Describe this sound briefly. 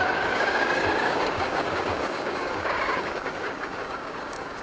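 Radio-controlled truck driving over dirt and gravel, heard from its own chassis: motor and gear whine rising and falling with the throttle over tyre noise.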